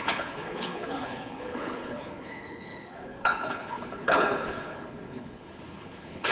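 Loaded barbell and red Eleiko calibrated steel plates clanking at a squat rack: a few light knocks, then two sharp loud clanks about a second apart near the middle. Near the end comes a burst of hiss that fades over about a second.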